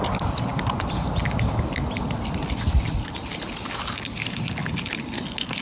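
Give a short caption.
Stray cats eating.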